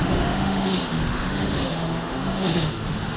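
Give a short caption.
Fendt tractor engine running as the tractor drives along.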